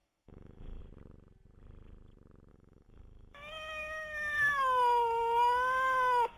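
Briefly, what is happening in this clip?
A domestic cat purring in a low rumble.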